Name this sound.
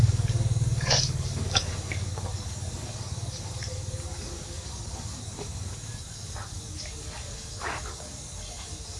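rumble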